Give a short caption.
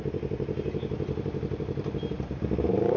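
Yamaha MT25's parallel-twin engine idling steadily.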